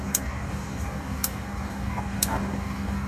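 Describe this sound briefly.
Diesel engine of a GE RGE-20 diesel-electric locomotive running as the train rolls slowly in. It is a steady low drone that grows louder as the locomotive draws near and passes close, with many sharp clicks scattered over it.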